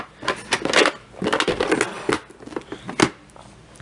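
Hard plastic clicking and clattering as a VHS cassette is pushed into a clear plastic clamshell case and handled, with one sharp click about three seconds in.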